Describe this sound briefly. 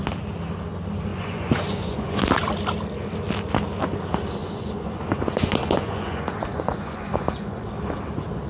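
Steady high-pitched insect chorus, such as crickets, with a dozen or so sharp clicks and knocks scattered through.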